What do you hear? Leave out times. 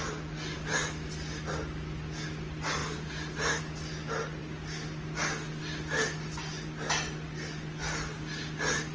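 Hard, rhythmic breathing of a man snatching a 20 kg kettlebell.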